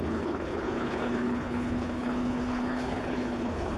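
Outdoor sports-ground ambience: a steady low rumble with shouting voices. A flat, steady tone holds from about a second in until just before the end.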